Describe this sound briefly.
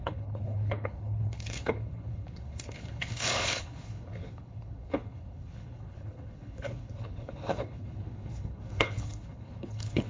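Scattered light clicks and knocks of hand tools and metal engine parts being handled.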